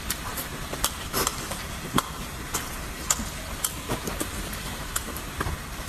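Close-miked chewing of a braised egg and glass noodles: irregular wet mouth clicks and smacks, a few a second.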